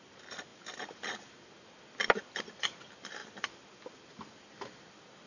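A run of irregular sharp clicks and short rattles, loudest in a cluster a little before the middle, over a faint steady hiss.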